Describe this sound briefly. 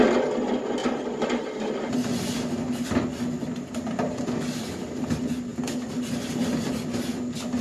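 A spoon stirring eggs in a stainless steel pot of water on a gas stove: continuous scraping and small knocks of spoon and eggshells against the pot, over a steady noise of the burner and the heating water.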